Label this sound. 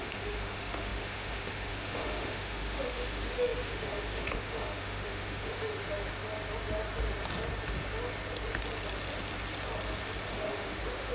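cricket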